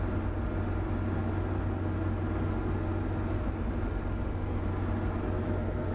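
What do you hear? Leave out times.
New Holland C185 compact track loader's diesel engine running steadily, heard inside the cab, as it drives a converted three-point snowblower on standard-flow hydraulics through wet snow. A deep, even hum with several steady tones over it, unchanging throughout.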